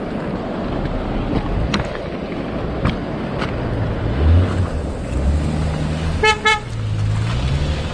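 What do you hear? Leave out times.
Wind and rolling noise of a bicycle riding a rough dirt road, with scattered clicks and knocks.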